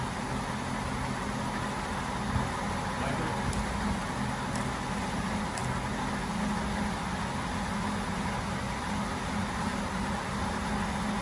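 1965 Ford Mustang's 289 V8 idling steadily.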